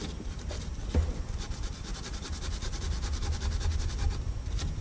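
Abrasive scouring pad scrubbed rapidly back and forth on the metal choke housing of a Weber 32/36 carburetor, scratching. The surface is being cleaned bare because the electric choke grounds through its base.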